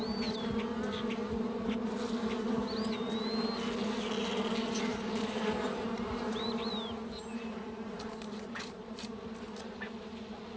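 Colony of honeybees buzzing at their nest entrance in a hollow tree: a steady hum of many wingbeats that weakens about two-thirds of the way through.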